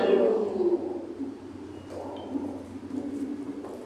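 Voices in a church die away within the first second, leaving quiet room tone with a faint, distant voice.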